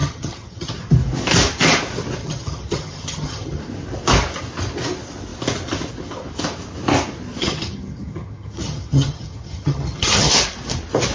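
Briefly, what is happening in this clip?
Bike shipping box being cut and pulled open by hand: irregular knocks, thumps and scrapes of packaging being handled.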